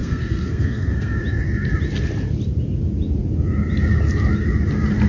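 Wind rumbling on the microphone, with a thin, steady high-pitched whine over it that drops out for about a second midway.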